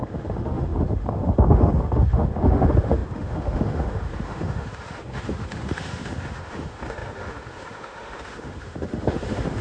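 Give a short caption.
Wind noise on the microphone and skis hissing and scraping over packed snow during a downhill run, a steady rushing sound throughout.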